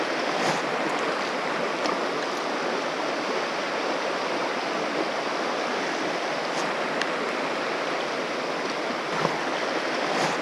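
Steady rush of a shallow, fast-flowing stony river running over riffles close by.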